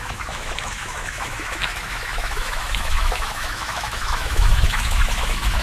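Water running steadily from a hose into a partly filled Intex frame pool, splashing and trickling into the water as the pool fills.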